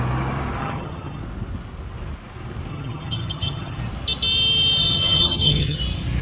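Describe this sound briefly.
Heavy construction vehicle's diesel engine running under load, its pitch rising and falling as it works.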